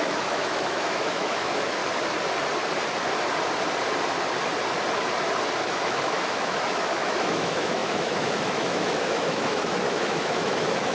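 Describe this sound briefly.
Small waterfalls of a rocky stream, water rushing and splashing steadily over the ledges into the pools below.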